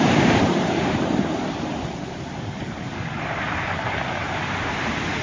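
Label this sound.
ocean waves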